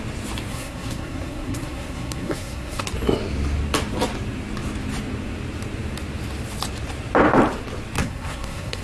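Hard plastic trading-card holders being handled and set down: scattered light clicks and taps, with one louder knock about three-quarters of the way through.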